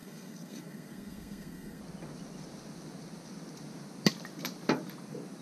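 Two sharp knocks of hard objects striking, less than a second apart, the first the louder, over a steady low background hiss.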